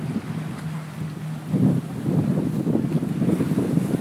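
Wind buffeting the camera microphone: an uneven low rumble that swells and drops in gusts.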